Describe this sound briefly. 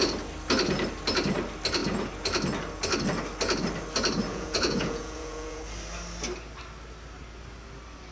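Piling rig's engine running steadily.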